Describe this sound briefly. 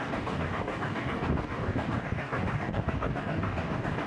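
Steam-hauled passenger train running, heard from an open coach window: a loud, steady rush with fast wheel-on-rail clatter.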